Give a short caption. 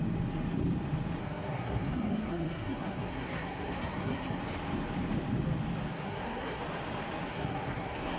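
Steady rain during a thunderstorm.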